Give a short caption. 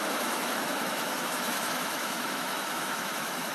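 Snowplow truck working through deep snow.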